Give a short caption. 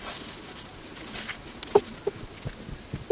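Handling noise from a small electric motor being moved on a milling machine's steel table: a soft rustle and scrape.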